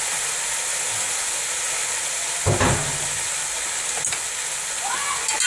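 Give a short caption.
Oil and spice masala sizzling in a cooking pot under a load of freshly added turnip and potato chunks, a steady hiss.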